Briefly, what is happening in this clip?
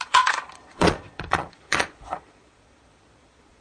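Sharp plastic-and-metal clicks and clatter as a screwdriver pries AAA batteries out of a Nerf Recon tactical light's battery compartment. A quick run of faint rattling comes first.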